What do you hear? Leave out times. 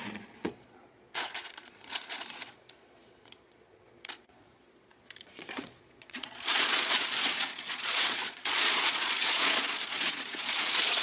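Shoe box being opened: scattered rustles and light knocks of the cardboard box and lid.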